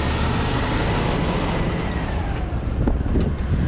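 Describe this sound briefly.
Loaded diesel logging truck pulling away through an intersection and passing close.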